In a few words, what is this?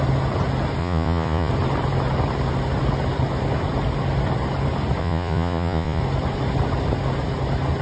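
washing machine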